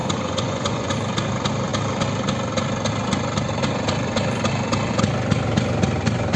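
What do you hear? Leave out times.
LML Vespa scooter's two-stroke engine idling steadily.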